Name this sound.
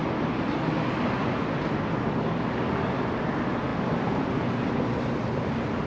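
traffic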